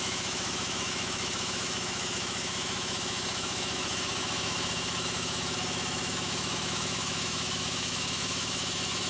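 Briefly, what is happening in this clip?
Large band sawmill running steadily as a log on its carriage is fed through the blade: a loud, constant mechanical hum with no breaks or changes.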